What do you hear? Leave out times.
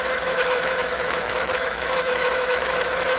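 Bafang BBSHD mid-drive e-bike motor whining steadily under way.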